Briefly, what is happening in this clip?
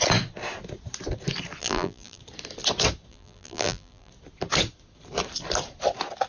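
Glossy slime being pressed, poked and stretched by hand, making irregular sticky clicks and crackles with short quiet gaps.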